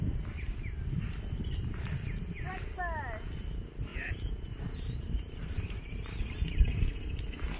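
Wind buffeting the camera microphone, an uneven low rumble throughout. A brief, faint pitched call comes through about two and a half seconds in.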